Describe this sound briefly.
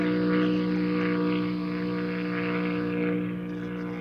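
Vintage Ford roadster land-speed racer's engine droning steadily at full speed down the salt flats, far off and slowly fading as it runs away.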